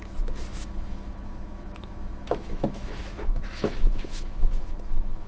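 Handling noise as paperback books are swapped on a desk: rustling and a few light clicks, with dull low thumps, loudest in the second half.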